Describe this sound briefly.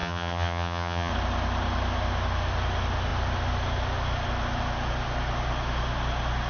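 Diesel engine of a 2010 Western Star 4900 heavy truck idling steadily, a low continuous hum.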